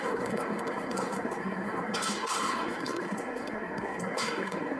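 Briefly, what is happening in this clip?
Metal clinks and clanks of a wrench on a threaded pipe fitting at a fuel oil tank's outlet valve.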